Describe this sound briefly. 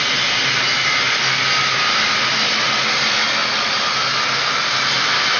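Handheld electric angle grinder grinding steel, a loud, steady whine with grinding hiss that runs on without a break.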